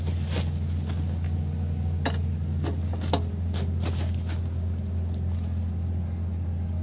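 Scattered sharp metal clinks of a steel wheel brace being fitted onto a GAZelle van's wheel nut, over a steady low hum.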